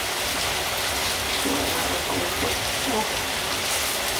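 Chicken frying in a pan, a steady crackling sizzle.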